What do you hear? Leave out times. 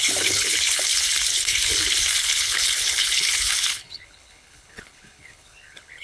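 Diced eggplant sizzling in hot oil in a frying pan while a wooden spatula stirs and scrapes it out.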